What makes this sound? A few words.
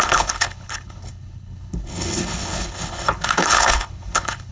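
kinetic sand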